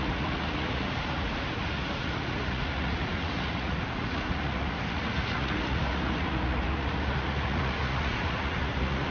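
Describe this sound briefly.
City street traffic on wet asphalt: cars driving through the intersection, their engines and tyres on the wet road blending into a steady wash of noise with a low rumble.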